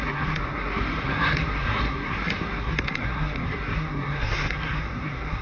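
Wind rushing over a helmet-camera microphone on a galloping racehorse, with a steady low rumble and scattered sharp clicks.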